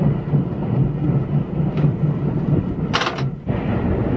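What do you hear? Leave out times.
Steady low rumble of an electric multiple unit's wheels on the rails, heard from the driving cab as the train coasts with power shut off.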